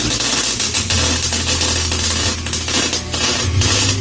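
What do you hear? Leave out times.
Electric arc welding: the arc crackles and spits steadily.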